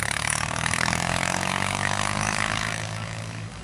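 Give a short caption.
Tractors hauling loaded silage trailers go by on a road, one after the other, each engine swelling and fading as it passes.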